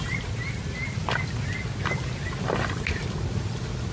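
A run of about four short, faint chirps from a small animal over the first second and a half, with a few sharp clicks scattered through, the loudest about three seconds in.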